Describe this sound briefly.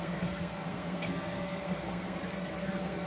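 Mechanical bull ride's machinery running with a steady electric whirring drone and a faint steady whine above it.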